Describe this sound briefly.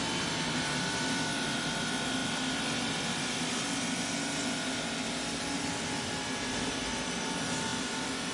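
Straight-line glass edging machine running.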